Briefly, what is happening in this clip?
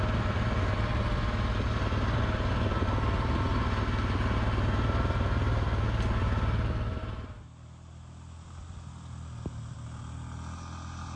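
ATV engine running under way, heard close up from the riding machine, its pitch wandering with the throttle.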